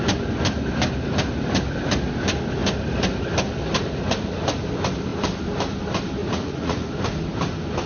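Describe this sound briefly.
Robinette Model 3300 HSU paper-bag tuber running.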